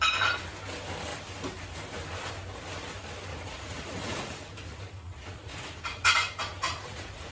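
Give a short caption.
Rustling of packing paper and bags as glassware is unwrapped.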